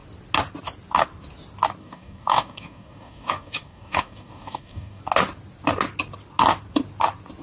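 Close-up mouth sounds of someone biting and chewing wet grey Turkestan clay paste: a run of short, sharp crunches about two a second, coming closer together in the second half.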